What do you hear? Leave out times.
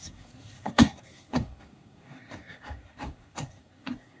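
Footsteps on a painted wooden porch deck.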